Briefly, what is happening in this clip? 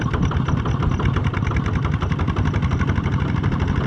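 Single-cylinder diesel engines of two-wheel walking tractors running hard under load as they haul trailers through deep mud, with a rapid, even chugging.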